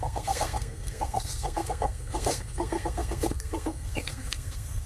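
Chickens clucking in quick runs of short notes, several runs one after another, over a steady low rumble.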